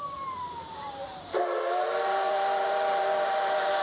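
Steam locomotive C11 207's whistle. A single tone glides downward, then about one and a half seconds in comes a loud, long blast of several notes sounding together, over a hiss of steam. The blast is held for about two and a half seconds and cuts off near the end.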